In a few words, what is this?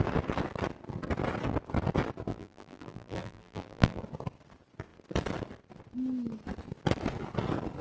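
handling noise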